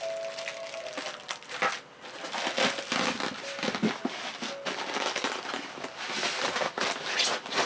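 Plastic packaging wrap crinkling and rustling in irregular crackles as it is handled and pulled apart.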